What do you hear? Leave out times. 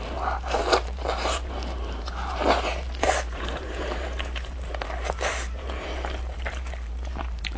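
Close-up eating sounds: a person bites, tears and chews meat off a large bone, with irregular wet smacks and sharp clicks. A steady low hum runs underneath.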